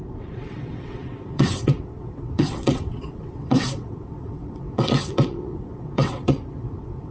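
Wire whisk knocking against a stainless steel mixing bowl while flour is folded into whipped egg-and-sugar batter: about a dozen sharp taps, often in quick pairs. A soft hiss of flour being poured comes about half a second in.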